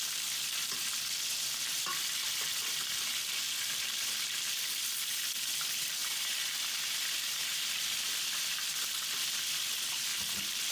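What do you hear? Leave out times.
Chicken pieces deep-frying in oil in a stainless steel pan, a steady sizzle; the chicken is nearly done.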